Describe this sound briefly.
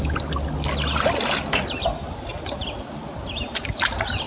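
Canoe paddling: a wooden paddle stroking through the water, with water trickling and splashing off the blade.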